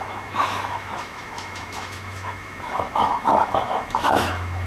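A dog breathing and snuffling close by in short noisy bursts, with a cluster about three seconds in and the loudest just after four seconds.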